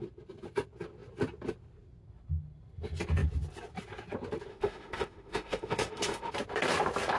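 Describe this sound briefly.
Action figure packaging being opened and handled by hand: plastic crinkling, rustling and tearing and cardboard scraping, in irregular bursts.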